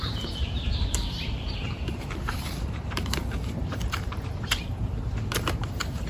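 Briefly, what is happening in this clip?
A person chewing food close to the microphone, with scattered small clicks and taps from fingers and a fork picking food out of plastic meal-prep containers.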